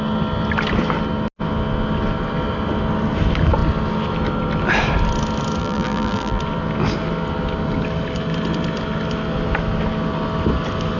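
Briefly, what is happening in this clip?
Water lapping against a plastic fishing kayak's hull over a steady hum, broken by a few short, sharp knocks and splashes.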